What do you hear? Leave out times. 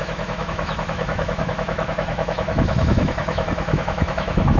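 An engine idling steadily with a fast, even pulse.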